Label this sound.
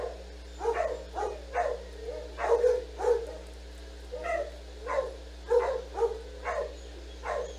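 dog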